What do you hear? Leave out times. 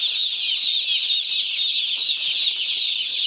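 A large flock of day-old chicks peeping together: a dense, continuous chorus of high-pitched chirps with no pauses.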